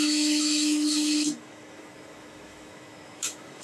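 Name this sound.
3D printer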